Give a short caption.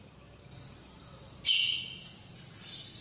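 Lovebird calling: a few sharp chirps.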